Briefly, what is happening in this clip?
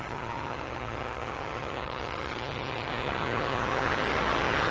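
Mahindra Arjun Novo 605 4x4 tractor's modified turbo diesel engine working under load at moderate revs, around 1,900 rpm rather than full throttle, as it pulls a spring-tine cultivator through the soil.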